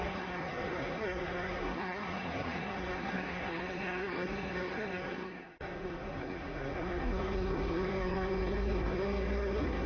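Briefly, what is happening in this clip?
Hyundai Wia SKT250Y CNC lathe powered up and running: a steady electrical-mechanical hum with several fixed tones.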